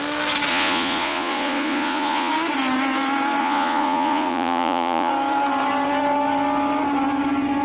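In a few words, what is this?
motorcycle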